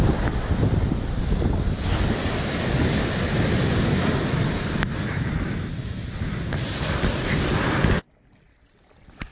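Mediterranean surf: small waves breaking and washing up a sand beach in a steady rush of water and foam, which cuts off suddenly near the end.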